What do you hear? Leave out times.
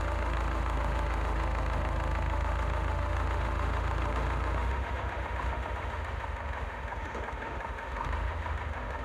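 Belarus tractor's diesel engine running.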